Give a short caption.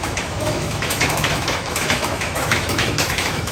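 Light irregular clicks and taps of a kerosene hurricane lantern's metal frame and glass globe being handled.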